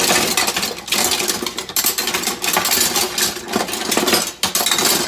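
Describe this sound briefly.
Metal kitchen utensils clattering and clinking as a crowded utility drawer is rummaged through.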